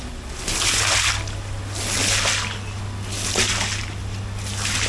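Rubber squeegee dragged across a soaked wool rug, pushing water off it in repeated swishing strokes, about one a second. A steady low hum runs underneath and stops near the end.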